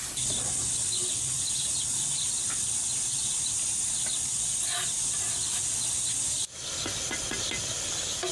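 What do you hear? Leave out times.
Chopped garlic sizzling in hot oil in a nonstick pot, with the scrape and tap of a wooden spatula stirring it. The steady sizzle changes level abruptly several times.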